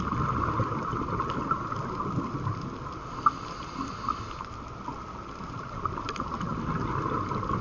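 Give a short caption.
Scuba diver breathing through a regulator underwater.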